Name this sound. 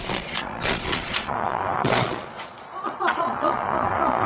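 airbag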